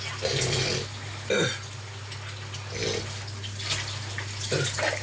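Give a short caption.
Steady low hum and hiss, with scattered short clicks and knocks.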